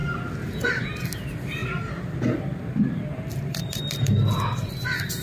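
Birds calling over and over in the background. About three and a half seconds in there are a few sharp clicks and a soft knock as a wrapped lollipop is handled.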